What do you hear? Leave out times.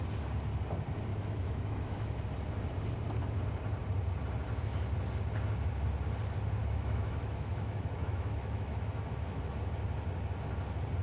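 Cummins ISL9 inline-six diesel of a 2011 NABI 40-foot transit bus running steadily, heard from inside the bus as a deep, even rumble.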